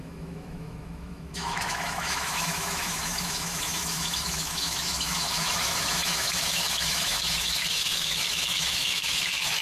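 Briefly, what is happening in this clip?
Masala-marinated chicken leg pieces sizzling as they fry in hot oil in a stainless steel pan.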